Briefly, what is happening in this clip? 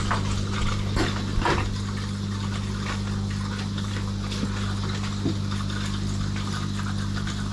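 Aquarium pump humming steadily with water bubbling and trickling in the tank.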